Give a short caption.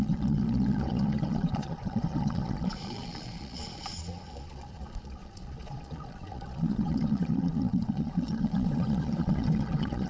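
Scuba diver breathing through a regulator underwater.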